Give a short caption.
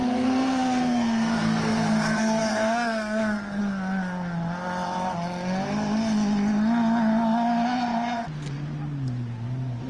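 Rally car engines revving hard as several cars pass one after another, each engine note climbing and dropping in pitch again and again.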